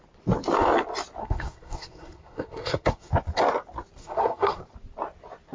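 Board game components and packaging being handled: a run of short, irregular rustles, crinkles and light knocks.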